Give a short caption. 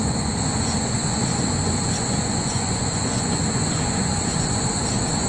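Steady high-pitched insect buzz from crickets or cicadas.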